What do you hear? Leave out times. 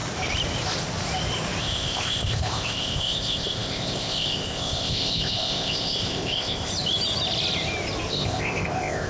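Rural outdoor ambience: a steady high insect drone.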